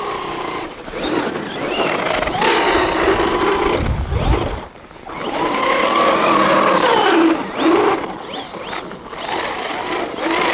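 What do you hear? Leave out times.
Traxxas Slash 4x4 RC truck's electric motor whining in surges, its pitch rising and falling with the throttle, over the noise of the tyres churning through snow.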